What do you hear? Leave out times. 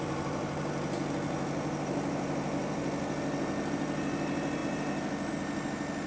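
Cummins ISBe diesel of a city bus heard from the passenger cabin, pulling with slowly rising engine pitch and a high whine.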